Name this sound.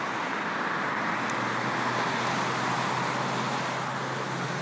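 traffic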